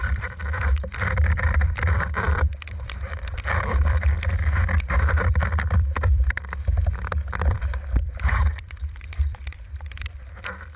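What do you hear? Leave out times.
Wind buffeting the microphone of an action camera on a windsurfer's boom, a heavy rumble that never stops. Over it come repeated surges of rushing water and spray as the board planes across the chop.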